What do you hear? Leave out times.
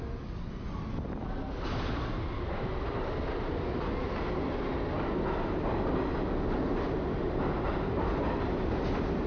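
1964 Budd-built R-32 New York City subway train pulling out of an underground station.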